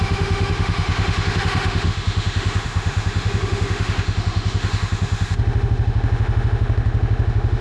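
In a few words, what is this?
ATV engine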